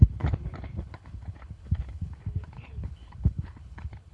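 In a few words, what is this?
horse hooves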